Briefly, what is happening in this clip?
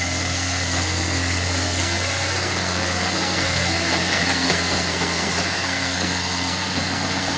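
Caterpillar 320C hydraulic excavator's diesel engine running steadily with a low hum.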